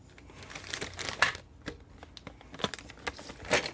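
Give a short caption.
Clear plastic bags holding a robot arm kit's plastic parts crinkling as they are handled and moved, in irregular rustles with short pauses.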